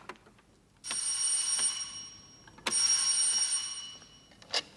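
An electric bell rings twice, each ring about a second long and fading away at the end.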